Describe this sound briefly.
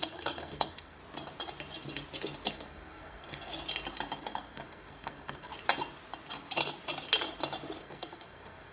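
Thin aluminium drink-can pieces handled and fitted together by hand: light metallic clinks, taps and scraping in scattered clusters.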